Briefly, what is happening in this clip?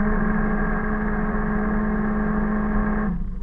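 Motor cruiser's engine idling at its berth, a steady low rumble.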